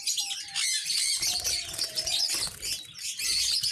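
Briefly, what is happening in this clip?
Busy, high chirping and twittering of many small cage birds, with short low cooing notes from diamond doves coming and going through it.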